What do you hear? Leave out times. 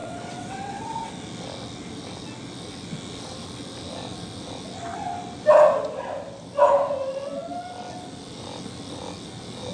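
Small dog being groomed, giving six short, sharp yelping barks that each drop in pitch.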